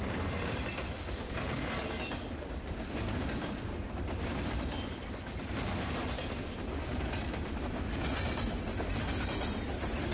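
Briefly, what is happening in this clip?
Double-stack intermodal freight cars rolling past at close range. A steady rumble of steel wheels on rail is broken by regular clickety-clack as the wheelsets cross the track.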